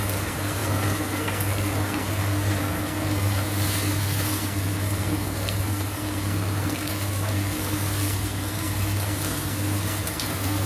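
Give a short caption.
Pork and tofu in soybean-paste sauce simmering and bubbling in a nonstick wok, steady throughout, over a constant low hum.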